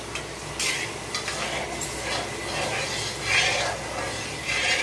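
Steel ladle stirring and scraping warm ghee in an aluminium kadhai, about four scrapes over a steady low hum.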